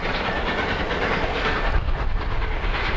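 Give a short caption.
Ol49 steam locomotive working a passenger train as it approaches.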